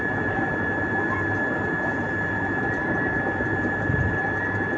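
Steady background hum with a constant thin high-pitched whine, unchanging throughout.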